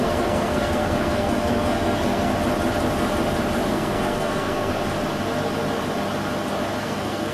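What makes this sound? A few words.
washing machine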